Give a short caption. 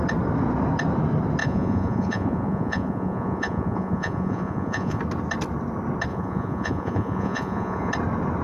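Truck engine and road noise heard from inside the cab.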